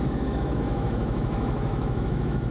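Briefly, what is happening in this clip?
Indian motorcycle's V-twin engine idling steadily, a close-miked, even low pulsing throb that holds without revving.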